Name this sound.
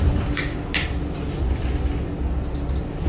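clicks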